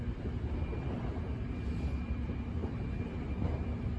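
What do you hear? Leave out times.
Hankyu 7300 series electric train heard from inside the passenger car while running at speed: a steady rumble of wheels on rail under a faint steady whine.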